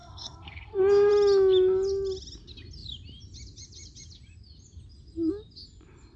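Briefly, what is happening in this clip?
Small birds chirping and twittering throughout.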